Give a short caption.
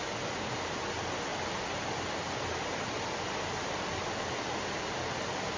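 Steady rain, an even hiss without breaks.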